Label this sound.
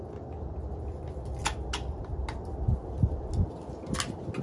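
machine pistol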